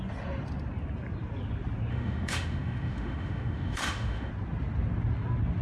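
Two sharp clacks from an honour guard's rifle drill on stone paving, about a second and a half apart, the second one louder, over a low outdoor murmur.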